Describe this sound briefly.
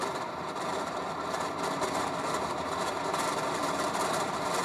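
Transducers vibrating the body of an overhead projector and sheets of transparent paper, driven from an amplifier.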